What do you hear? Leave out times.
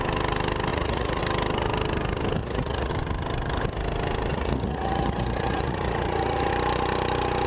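Go-kart engine heard on board the kart, running hard through a lap, its pitch rising and falling as the revs change.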